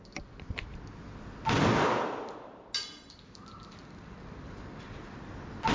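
Two pistol shots from a .45-calibre handgun, about four seconds apart. Each is a sharp crack followed by a long echoing decay, with small clicks in between.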